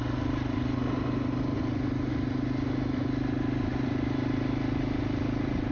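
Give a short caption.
Yamaha TW200's single-cylinder four-stroke engine running steadily while the motorcycle rides along.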